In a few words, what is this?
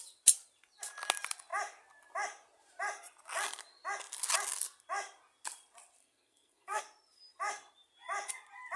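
dog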